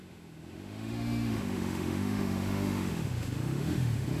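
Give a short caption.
Dirt bike engine running low.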